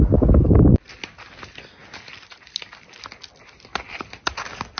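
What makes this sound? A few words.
wind, footsteps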